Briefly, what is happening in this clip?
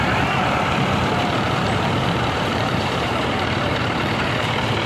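Heavy diesel tractor engine running steadily.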